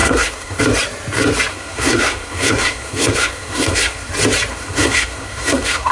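Knife cutting vegetables on a wooden cutting board, a steady even stroke a bit under two times a second.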